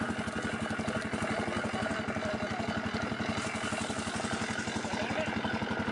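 Belt-driven sugarcane crusher running with stalks being fed through its rollers, its driving engine chugging at a fast, even beat.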